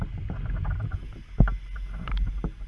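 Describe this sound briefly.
Sea water sloshing and splashing around a waterproof action camera at the surface and just under it, with irregular knocks and a low rumble.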